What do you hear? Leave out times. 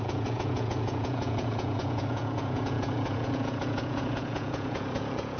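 KTM 125 SX two-stroke single-cylinder engine idling steadily as it warms up after a cold start, with a fast, even pulse from the exhaust.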